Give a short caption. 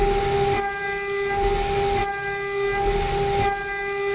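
CNC mill spindle at 24,000 rpm driving a 6 mm single-flute end mill through an aluminium block on an adaptive toolpath.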